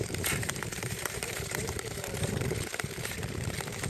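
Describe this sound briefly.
Long-distance ice skates scraping and hissing over natural ice, with wind buffeting the microphone and occasional sharp clicks.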